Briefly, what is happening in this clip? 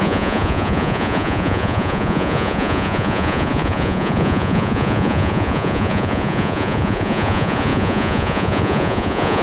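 Steady roar of rushing air buffeting the microphone, heavy in the lows, with no engine tone or voices in it.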